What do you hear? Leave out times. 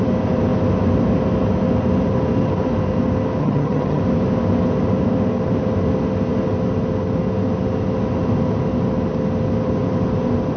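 Steady aircraft engine drone with a constant hum of a few held tones over a low rumble, unchanging in level.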